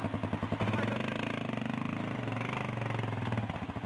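ATV engine revving up about a second in and held at high revs as the quad climbs a steep muddy bank, then throttled back to a lower, pulsing note near the end.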